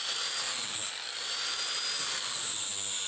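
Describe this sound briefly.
Electric power tool working steel in repeated strokes.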